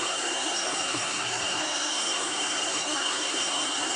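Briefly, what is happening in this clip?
Electric stand mixer running at high speed, beating eggs and sugar into a foam for sponge cake batter: a steady motor whir with a constant high whine.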